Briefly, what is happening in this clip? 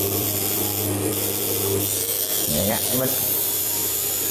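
Tattoo machine running with a steady low buzz while being worked into a practice skin.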